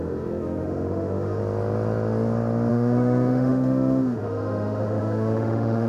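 Motorcycle engine roaring under hard acceleration, heard from the rider's seat. Its pitch climbs steadily, drops briefly for an upshift about four and a half seconds in, then climbs again in the next gear.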